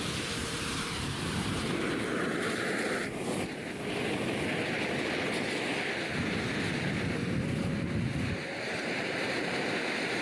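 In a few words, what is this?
burning matches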